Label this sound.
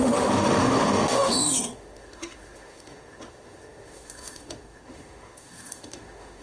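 milling machine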